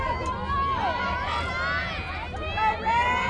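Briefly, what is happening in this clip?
Several voices calling out and chattering over one another around a lacrosse draw.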